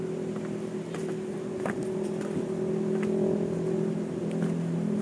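An engine running steadily as a low, even hum that grows a little louder toward the end, with light scattered clicks of footsteps on the wooden boardwalk.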